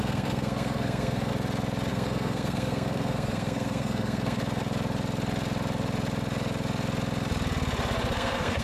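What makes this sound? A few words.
lawn tractor engine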